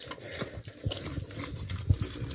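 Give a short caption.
Pig eating soaked bread from a trough: dense, irregular wet chewing, smacking and slurping, with a few louder low thumps as its snout works through the food.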